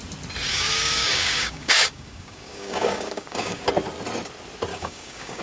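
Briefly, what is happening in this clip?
Cordless drill boring into a steel bracket, the bit grinding and chattering against the metal.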